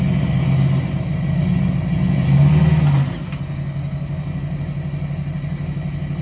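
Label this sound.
tow truck engine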